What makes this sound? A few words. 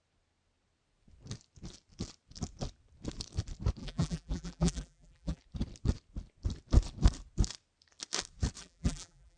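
ear pick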